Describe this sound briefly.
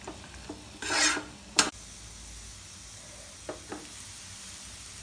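Spatula stirring and scraping grated beetroot and carrot in a nonstick frying pan, with the vegetables sizzling in freshly added oil.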